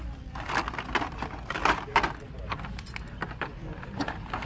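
Hot Wheels blister-card packages being flipped through on metal store peg hooks: irregular light plastic and cardboard clicks and rattles.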